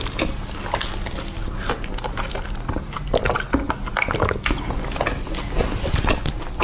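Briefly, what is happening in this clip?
Close-miked chewing and biting of toasted bread, with irregular crunches and small mouth clicks.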